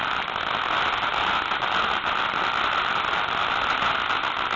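Fire Gem ground fountain firework spraying sparks with a loud, steady hiss.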